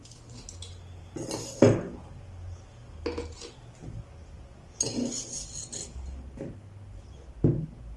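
A metal table knife scraping and tapping against the mouth of a plastic shampoo bottle as ground coffee is pushed in, with a few separate knocks as the bottle is handled on a table. The sharpest knock comes about two seconds in.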